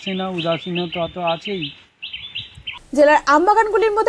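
Small birds chirping over and over, several short high calls a second, behind a man's voice. The chirping stops about three seconds in, when the sound cuts to a different speaker.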